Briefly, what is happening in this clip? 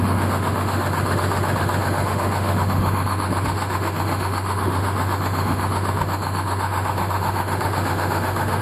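Two-stroke Detroit Diesel engine of a 1959 GMC truck idling steadily, heard close up.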